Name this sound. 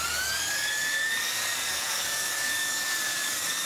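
electric motorcycle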